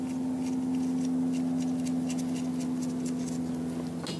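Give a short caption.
A steady low background hum.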